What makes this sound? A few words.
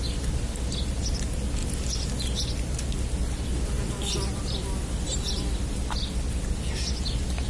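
bird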